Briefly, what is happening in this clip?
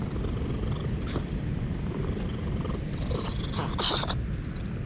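Orange tabby cat purring steadily as a low, rapid rumble, close to the microphone.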